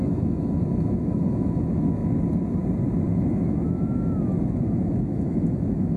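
Steady cabin noise of an airliner climbing after takeoff: engine and rushing air, heaviest in the low end. A faint thin tone sits above it for the first few seconds, and a brief faint whistle rises and falls about four seconds in.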